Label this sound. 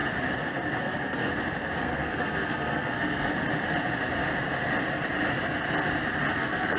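steam locomotive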